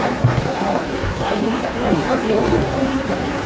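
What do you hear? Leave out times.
Indistinct, overlapping voices over a steady hiss of falling rain.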